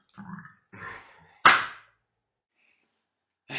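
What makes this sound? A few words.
slap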